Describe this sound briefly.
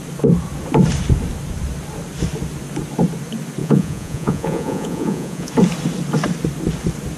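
Water lapping against the hull of a sit-on-top kayak, a run of irregular small slaps and knocks.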